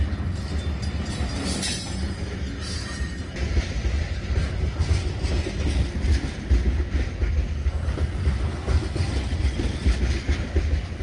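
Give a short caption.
Covered hopper cars of a freight grain train rolling past close by: a steady, loud rumble of steel wheels on rail, with wheels clicking over the rail joints.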